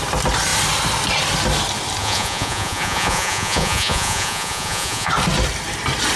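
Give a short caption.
Marinated chicken and onion masala sizzling in a large pot while a silicone spatula stirs and scrapes through it. The sizzle fades gradually.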